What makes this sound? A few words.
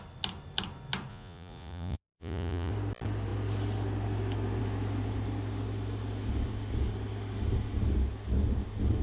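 hammer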